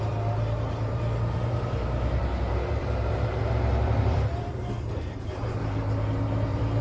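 HOWO 371 dump truck's six-cylinder diesel engine running under load, heard from inside the cab, its note dropping lower for a couple of seconds and dipping briefly about four and a half seconds in.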